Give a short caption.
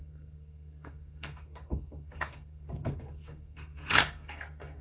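Plastic housing of a popIn Aladdin SE projector ceiling light being pressed and fitted onto its ceiling mount: scattered clicks and knocks.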